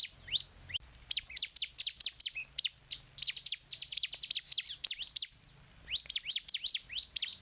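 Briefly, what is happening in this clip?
Bar-winged prinia (ciblek) singing energetically.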